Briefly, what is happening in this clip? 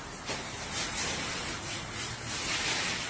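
Paint roller on an extension pole being rolled over a wall: a soft swishing hiss in repeated strokes.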